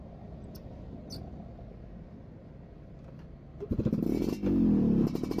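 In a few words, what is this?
motorcycle engine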